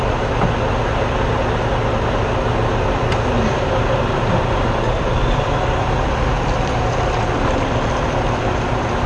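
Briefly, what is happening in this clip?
Semi tractor's diesel engine running as the truck moves slowly, heard through a camera mounted outside the cab: a steady, even noise with no clear changes.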